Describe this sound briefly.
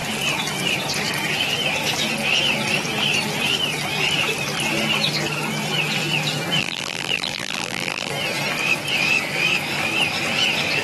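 Dawn chorus of many small birds, a dense, unbroken mass of short high chirps overlapping one another.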